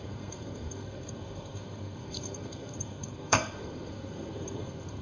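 Fork spreading diced salted herring over a salad layer in a metal springform ring: faint soft scraping and ticking, with one sharp clink of metal on metal about three seconds in.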